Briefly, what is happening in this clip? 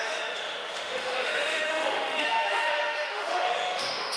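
Futsal match sounds: players' and spectators' voices throughout, with the ball being kicked and bouncing on the hall floor in sharp knocks.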